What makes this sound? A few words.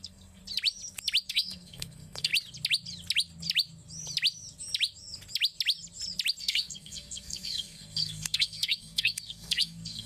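prinia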